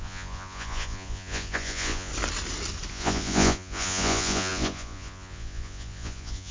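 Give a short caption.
A woven plastic sack rustles in long bouts and plastic jars knock now and then as they are taken out and set down, over a steady low rumble.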